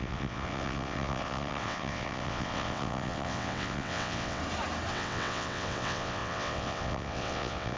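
Jet engines of a Boeing 737-800, its CFM56-7B turbofans, running at approach power on final approach. A steady rush of noise with a faint high whine.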